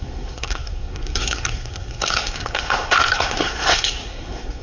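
Footsteps crunching over debris on a floor, with a few glassy clinks, bunched into a short burst of crunches about two seconds in and fading out before the end.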